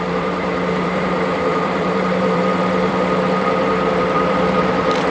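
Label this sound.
railbus engine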